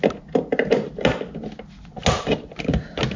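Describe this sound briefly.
Irregular clicks and knocks of plastic parts and wiring being handled and fitted in a car door.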